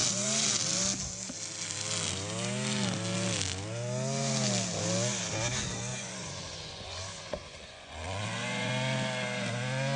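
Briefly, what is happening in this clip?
Loud string trimmer engine revving up and down as the line cuts through tall, thick grass.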